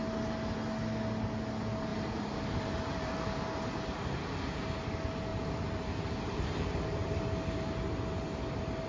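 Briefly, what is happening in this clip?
Jet airliner engine noise.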